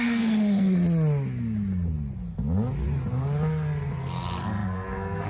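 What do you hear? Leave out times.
Honda Civic Type R four-cylinder engine accelerating hard away.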